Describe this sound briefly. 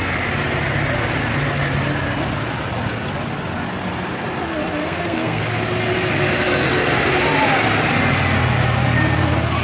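Motor vehicle traffic going by.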